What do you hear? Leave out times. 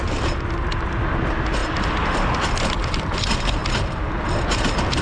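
Riding a bicycle on a city street: steady wind on the microphone and road rumble, with frequent light rattles and clicks.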